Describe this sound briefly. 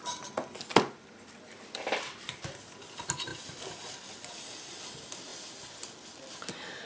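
Handling noise of a small stained glass piece and a solder spool on a paper-covered work table: a few separate clicks and knocks as they are picked up and set down.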